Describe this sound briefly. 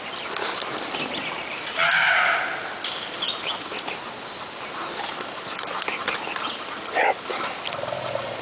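Jungle ambience: a steady high insect drone, with about five short animal calls scattered through.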